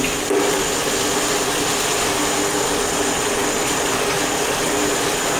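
Steady hiss from a pan of sautéed onion, carrot and beetroot as boiling water is ladled in with a steel ladle, with a light knock about half a second in.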